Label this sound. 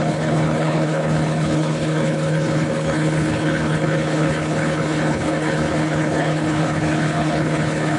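boat engine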